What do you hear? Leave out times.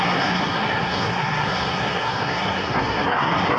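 Cat 352 hydraulic excavator's Cat C13 six-cylinder diesel engine running steadily under working load.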